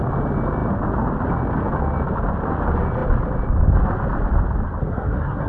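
Steady low rumble of road traffic, swelling slightly about three and a half seconds in.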